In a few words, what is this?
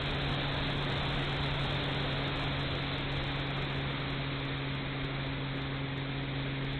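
RC plane motor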